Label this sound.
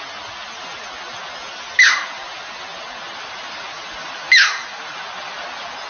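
heron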